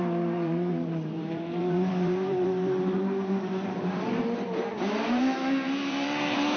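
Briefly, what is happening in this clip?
Lada rally car engines revving hard on a loose dirt track.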